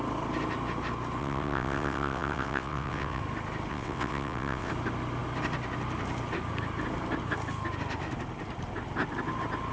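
Honda ADV150 scooter's single-cylinder engine running at low speed, with a whine that rises and falls as the throttle opens and closes. Scattered sharp knocks and rattles come from the scooter jolting over the rough, rutted track.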